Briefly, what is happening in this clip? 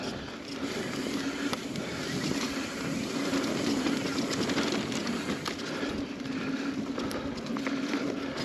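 Mountain bike rolling along a dirt singletrack trail: tyre noise on dirt and leaves with frequent knocks and rattles from the bike over bumps, over a steady low buzz.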